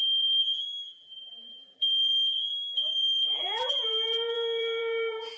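Fire alarm sounding a steady, loud, high-pitched tone that drops out for about half a second a second in, then resumes. About three seconds in, a Siberian husky howls along with it: one long howl that rises in pitch and then holds steady for about two seconds.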